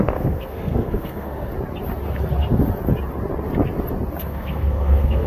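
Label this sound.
wind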